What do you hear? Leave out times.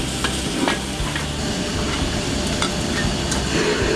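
Metal spatula scraping and clanking against a wok as crab pieces and fried garlic are stir-fried, with the oil sizzling.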